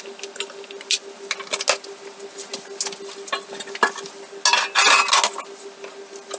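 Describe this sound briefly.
Scattered metallic clicks, taps and clatter as a vintage Pioneer TX-8500 II tuner is handled and its sheet-metal top cover is fitted back on, with a faint steady hum throughout.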